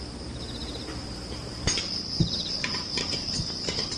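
Steady high-pitched insect buzz with short, quick chirping trills about half a second in and again around two and a half seconds. A sharp click comes near two seconds, after which the background grows louder.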